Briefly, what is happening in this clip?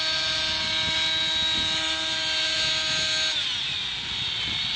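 TSA Infusion 600N Pro nitro RC helicopter in flight: its two-stroke glow engine whines along with the rotors.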